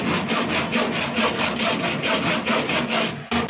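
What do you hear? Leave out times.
Lead-acid battery plates and separators clacking and knocking as they are handled and stacked.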